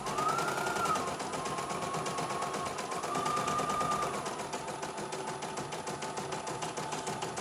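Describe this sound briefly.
CNY E900 portable embroidery machine stitching a design.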